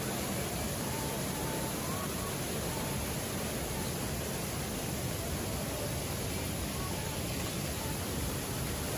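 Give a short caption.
Steady rushing of a waterfall and fast, churning river water, an even unbroken noise with no pauses. Faint distant voices sit under it.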